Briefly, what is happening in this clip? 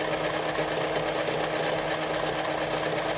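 Veritas Automatic 8014/3 sewing machine running steadily, its needle stitching a tight zigzag at a short stitch length.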